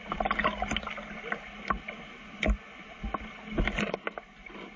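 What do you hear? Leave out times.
River water splashing and sloshing right at the microphone of a waterproof action camera held at the surface, with many sharp splashes.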